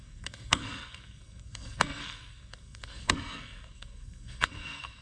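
Sledgehammer striking the end of a long steel drift bar, driving the pin out of a Caterpillar D9R equalizer bar: four heavy metallic blows about 1.3 seconds apart, each ringing briefly.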